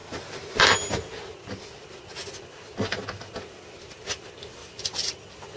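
Small metal hardware handled on a wooden workbench: a sharp clack with a short metallic ring just under a second in as a small wrench is set down, then scattered light clicks and taps of bolts, washers and wooden knobs being fitted by hand.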